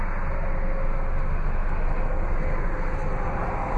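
Steady low rumble and hiss of background noise with no sudden sounds.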